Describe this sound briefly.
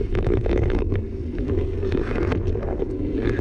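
Mountain bike riding fast down a dirt singletrack: wind buffeting the camera microphone and tyres rolling over dirt, with many small clicks and rattles from the bike over bumps, growing louder and softer as the speed changes.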